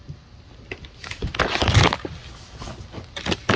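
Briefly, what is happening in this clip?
Two kittens play-fighting on a hardwood floor.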